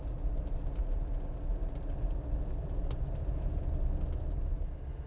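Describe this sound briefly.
Diesel engine of a custom soft-top Land Rover Defender 90 running steadily as it drives along, with road noise.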